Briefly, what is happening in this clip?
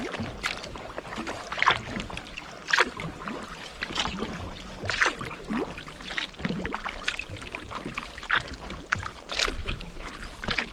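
Kayak paddle strokes from a SeaBird Victory HV sea kayak on calm water.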